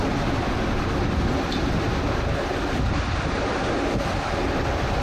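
Rushing water and an inflatable ring raft rumbling down the inside of an enclosed water-slide tube: a loud, steady rush with heavy low rumble, and wind buffeting the microphone.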